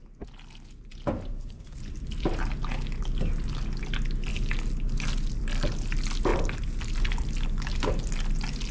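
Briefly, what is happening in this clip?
Wooden spoon stirring and tossing spaghetti in creamy Alfredo sauce in a stainless steel pot: wet squelching and sliding of sauced pasta, with scattered light knocks of the spoon against the pot.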